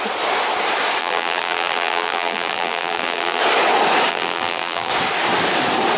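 Snow tube sliding fast down a packed snow run: a steady rushing, scraping hiss of the tube over the snow, mixed with wind on the microphone.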